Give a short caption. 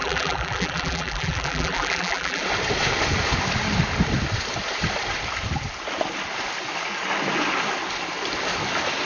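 Elephants wading and splashing in a shallow waterhole, water sloshing around their legs and bodies.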